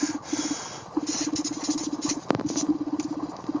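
Felt-tip marker scratching across paper in short strokes, with pauses between them, as an equation is written, over a low droning tone. There is a single small tick about halfway through.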